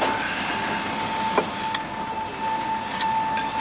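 Building-site background noise: a steady hum with a constant high tone running through it, and a single sharp knock about one and a half seconds in.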